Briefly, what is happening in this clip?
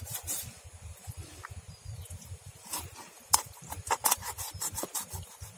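A knife sawing slashes into a whole scaly fish on a wooden cutting board, the blade rasping through scales and skin in bursts of quick short strokes.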